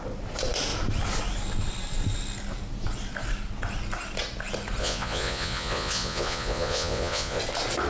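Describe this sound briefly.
Small electric motor of a battery-powered, self-moving rubber-ended dog toy bone whining in spells, with knocks and clatter as it bumps and rolls on a wooden floor under a dog's nose and paws.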